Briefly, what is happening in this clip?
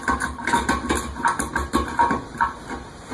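Channel-lock pliers tightening the nylon locknut of a toilet flush valve against the porcelain tank: a string of irregular clicks and knocks as the jaws grip, turn and regrip the nut.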